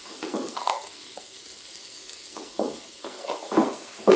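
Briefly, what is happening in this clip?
Kitchen cooking sounds.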